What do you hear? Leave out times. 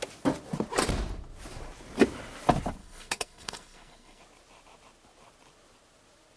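Handling noise inside a car's cabin: rustling, a few sharp clicks and soft knocks as someone moves about between the seats.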